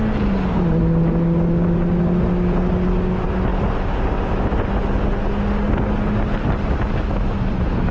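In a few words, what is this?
car engine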